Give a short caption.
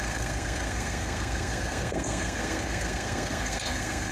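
Mobile crane's diesel engine running steadily with a constant whine while holding a suspended building module. Scattered sharp knocks and clanks sound over it.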